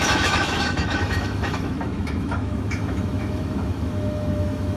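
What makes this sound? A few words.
excavator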